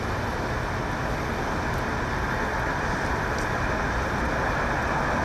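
Steady street background noise: a low, even traffic rumble.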